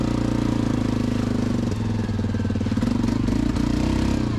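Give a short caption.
ATV engine running close up while the machine is ridden along a muddy trail, its pitch rising and falling with the throttle.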